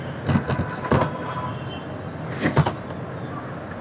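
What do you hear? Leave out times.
Scattered computer mouse clicks and keystrokes during CAD drafting.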